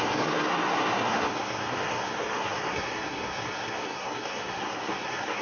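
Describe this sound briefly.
Creek water rushing over rocks in small rapids, a loud steady hiss.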